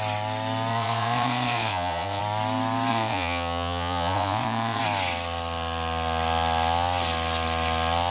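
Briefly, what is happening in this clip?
Ryu backpack brush cutter's two-stroke engine running hard while it mows thick, tall grass.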